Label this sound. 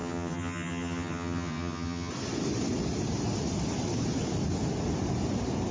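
ocean waves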